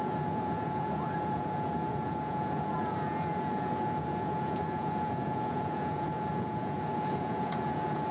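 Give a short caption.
Cabin noise in a Boeing 787-8 climbing after takeoff: a steady rush of engine and airflow noise from its Rolls-Royce Trent 1000 engines.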